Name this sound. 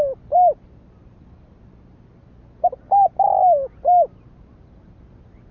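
dove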